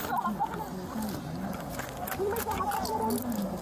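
Untranscribed voices and scuffling during an arrest, with several sharp metallic clicks of handcuffs being put on a person's wrists.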